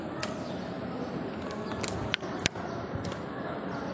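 Handling knocks and clicks on a handheld phone's microphone over steady background noise; the two loudest knocks come about two and a half seconds in, a quarter of a second apart.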